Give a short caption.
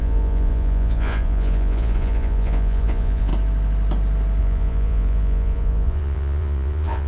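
Diesel engines of compact track loaders, including an IHI CL35, running steadily at working revs while carrying a garage on their forks.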